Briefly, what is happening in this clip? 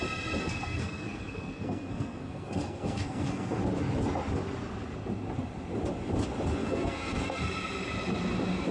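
ICE 4 (class 412) electric train rolling past close by. Its wheels click over the rail joints while high whining, squealing tones rise and fade in waves.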